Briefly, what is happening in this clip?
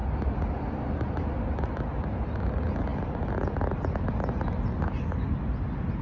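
Wind buffeting the microphone outdoors: a steady low, gusty rumble.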